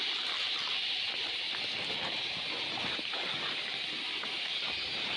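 A steady high-pitched drone of forest insects, with scattered rustles, scrapes and taps of a climber gripping bark and lianas on his way up a tree trunk.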